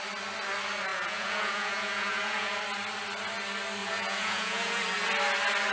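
Small quadcopter's electric motors and propellers buzzing in flight, a steady multi-tone hum whose pitch wavers as it manoeuvres, growing louder as it comes closer.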